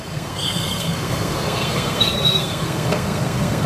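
A loud, steady rumbling noise that swells slightly and cuts off suddenly, with faint high-pitched tones in the middle.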